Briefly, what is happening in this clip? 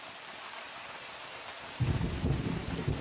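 Steady rain with a roll of thunder.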